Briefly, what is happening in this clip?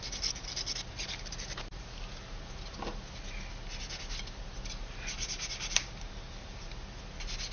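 Small hand-handling sounds of a plastic propeller and the metal shaft and cone adapters of a propeller balancer: scattered sharp clicks and brief scrapes.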